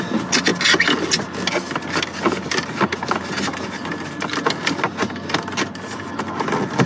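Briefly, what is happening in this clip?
Wiring and small plastic connectors clicking, tapping and rattling against the plastic of an open dashboard cavity as a cable is fed down behind the dash. The clicks are irregular, over a faint low hum.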